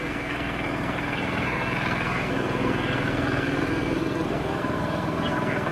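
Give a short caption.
A motor vehicle's engine passing.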